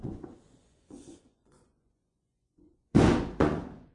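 Stiff clear plastic figure packaging being handled: soft rustling at first, then two loud sudden crackles about half a second apart just after three seconds in.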